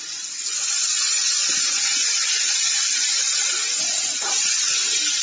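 Water splashed into a hot kadai of frying potatoes breaks into a loud sizzling hiss of steam about half a second in, and the hiss keeps on. The two spoonfuls of water are added to steam the potatoes through.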